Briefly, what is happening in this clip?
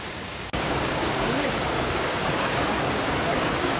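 Running water of a rocky mountain stream, a steady rush.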